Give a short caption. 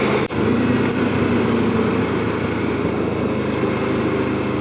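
Kawasaki Ninja 650's parallel-twin engine running steadily at low revs as the motorcycle is ridden, heard through a helmet-mounted camera.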